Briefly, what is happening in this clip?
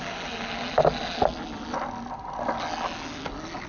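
Clockwork wind-up motors of plastic 3D-puzzle toy cars whirring as the cars run across a table.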